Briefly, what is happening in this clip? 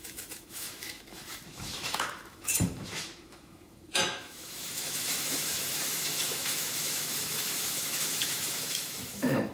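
Plates and cutlery clinking on a wooden dining table: several separate sharp clinks with lighter small taps between them, as food is served and steak is cut with knife and fork.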